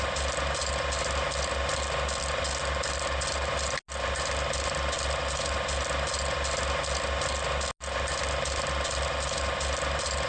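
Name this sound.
mechanism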